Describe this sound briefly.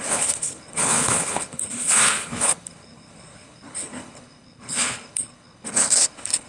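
Click beetle snapping its click mechanism, a series of sharp clicks as it flips and jumps.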